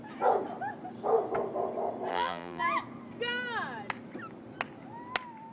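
A woman's high-pitched shrieks and crying-out in shock and excitement, in short bursts that swoop up and down, mixed with laughter. Two sharp clicks come in the second half.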